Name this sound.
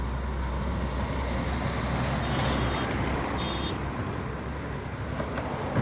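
truck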